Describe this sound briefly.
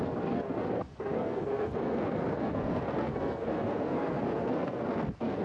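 Loud wind rush buffeting an action camera's microphone as a paraglider flies along the dune.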